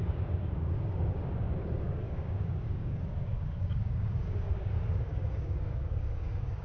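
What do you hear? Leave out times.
Aircraft passing.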